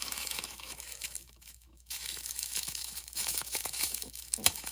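Clear plastic wrapping crinkling and crackling as a small item is unwrapped by hand, with one sharper snap about four and a half seconds in.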